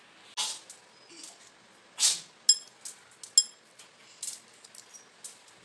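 Hands kneading and pressing semolina dough on a glass tabletop: soft slaps and rubbing, with a few short, ringing clinks in between.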